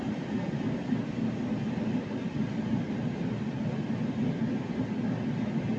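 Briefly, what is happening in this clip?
Steady running noise inside a carriage of an ER2K electric multiple unit under way: a low, even rumble of the train on the rails.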